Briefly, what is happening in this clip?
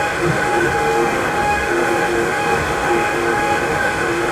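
A steady mechanical running sound with several held tones over a noisy hum, unchanging throughout.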